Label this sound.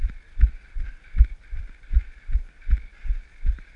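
footsteps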